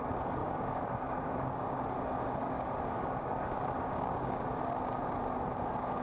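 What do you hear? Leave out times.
A road vehicle travelling at a steady speed: a constant engine hum with a dense rushing of road and wind noise, unchanging throughout.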